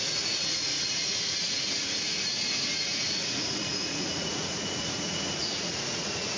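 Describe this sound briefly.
Plywood double sizer machine running with its trimming saws cutting thick plywood.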